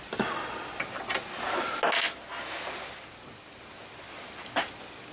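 Small metallic clicks and knocks from an Allen key and a stepped drill-press motor pulley being handled on its spindle as the grub screw is slackened, with one sharper metal knock about two seconds in.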